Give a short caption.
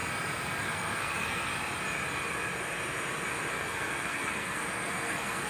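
Steady, unchanging machinery noise of a ship's waste-oil-fired incinerator running, its burner firing and combustion-air blower fan turning.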